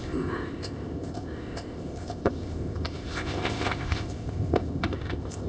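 Scattered clinks and light scrapes of dishes and cutlery at a meal, a few sharp ones standing out, over a low steady hum.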